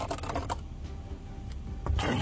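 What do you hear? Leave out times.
Steel brick trowel working mortar: scattered clinks and taps of the trowel, with a few longer scrapes as mortar is spread along the top of the brick course.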